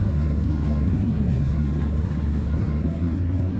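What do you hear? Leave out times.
Abellio London double-deck bus engine running under way, a loud, steady low engine note whose pitch shifts up and down in steps as it changes gear.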